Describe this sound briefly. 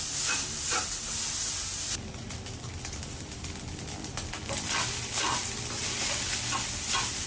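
Fried rice stir-frying in a metal wok: a steady sizzle with the spatula scraping and clicking against the pan.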